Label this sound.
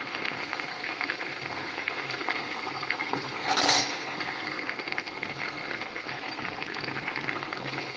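simmering curry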